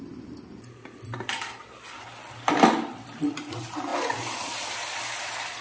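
Metal lid clanking onto an aluminium pressure cooker about two and a half seconds in, as chicken cooks inside on a high gas flame. From about four seconds in, a steady hiss of sizzling and steam builds from the covered cooker.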